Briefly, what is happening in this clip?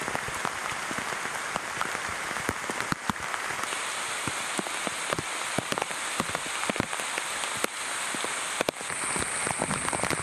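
Rain falling on rainforest foliage.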